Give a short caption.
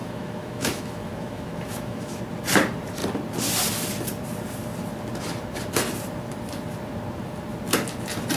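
A cardboard shipping box being cut open: a blade scraping along the packing tape.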